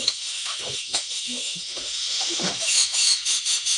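Paintbrush bristles scrubbing paint onto a wooden frame: a steady scratchy hiss, then quick back-and-forth brush strokes, about five a second, over the last second or so.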